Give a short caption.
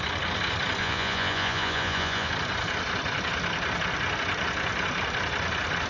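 Several Massey Ferguson 375 tractors' diesel engines running steadily together under load while pulling a heavily loaded trolley stuck in the mud.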